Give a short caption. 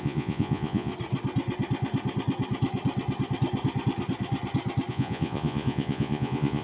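Small engine of an outrigger fishing boat running steadily close by, a fast even beat of firing strokes.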